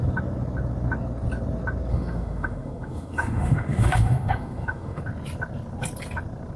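Car turn-signal indicator clicking steadily, about two to three ticks a second, over the engine and road noise inside the cabin. A brief louder rumble and knock comes about four seconds in.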